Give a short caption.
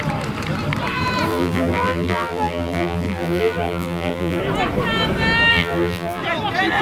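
Voices shouting across a football pitch during play: several calls from players and spectators over a steady outdoor hubbub.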